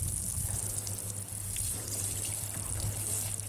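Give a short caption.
Water sprinkling from the rose of a watering can onto flowers and grass, a steady hiss of spray.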